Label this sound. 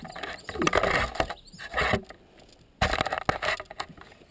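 handling noise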